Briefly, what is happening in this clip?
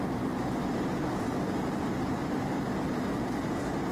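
Airbus A320 cabin noise in flight, heard from a window seat over the wing: the steady rumble of the jet engine and rushing air, with a low hum beneath.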